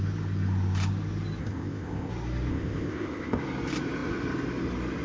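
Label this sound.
vehicle engine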